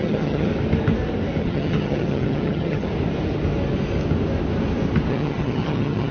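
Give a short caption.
R160B Siemens subway car running through a tunnel, heard from inside the car: a steady, loud rumble of wheels on rail, with a few sharp clicks of the wheels over rail joints.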